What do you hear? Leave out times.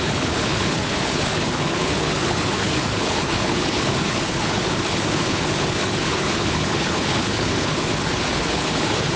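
A B-17's four Wright R-1820 Cyclone radial engines, heard from inside the flight deck, running at climb power just after takeoff as a loud, even drone.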